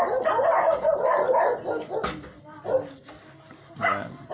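A dog whining with a wavering pitch in the first second or so, then a few short yelps or barks.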